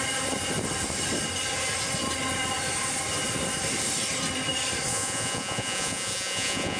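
Grain train's hopper wagons rolling past at close range: a steady rumble of wheels on the rails, with several high, steady squealing tones from the wheels held over it.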